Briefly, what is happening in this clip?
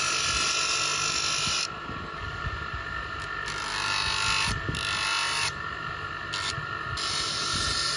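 Bench electric motor spinning a sanding drum with a steady whine, while a carved wooden spoon is pressed against the abrasive sleeve again and again.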